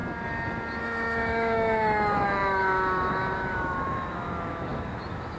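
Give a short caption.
Kaos 60 radio-control model airplane making a faint fly-by.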